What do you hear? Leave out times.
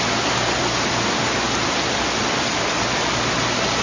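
Fountain bubbler jets splashing into a shallow basin.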